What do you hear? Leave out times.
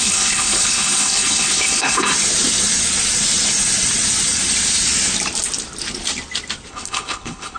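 Kitchen tap running into a stainless steel sink while julienned daikon is rinsed in a bowl, a steady splashing hiss.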